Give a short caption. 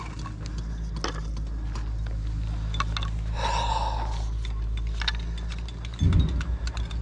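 Thin stone slabs and chips clicking and clinking as gloved hands handle and knock them together.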